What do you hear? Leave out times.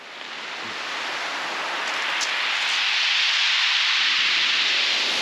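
Waves breaking and washing up a shingle beach.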